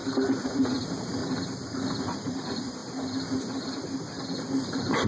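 Steady high chirring of insects under faint scuffling as Boston terrier puppies wrestle over a cardboard tube on a wooden deck, with a few soft knocks under half a second in and a louder burst near the end.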